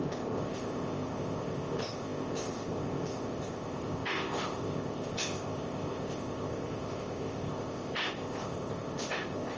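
Metal spatulas scraping and clinking on the frozen steel plate of an ice cream roll machine as ice cream is rolled up, with several sharp clinks, the loudest about four and eight seconds in, over a steady machine hum.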